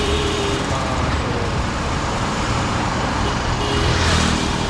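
Hanoi Metro Line 2A electric train running, heard from on board: a steady low rumble, with a whine that fades about a second in and returns about four seconds in.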